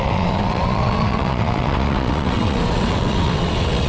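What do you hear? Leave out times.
Suzuki GSX-R750's inline-four engine running while the bike is ridden, heard from on board with wind rush.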